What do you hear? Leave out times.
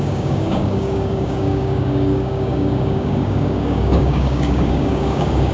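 Kubota skid steer's diesel engine running steadily as it pushes straw bedding bales.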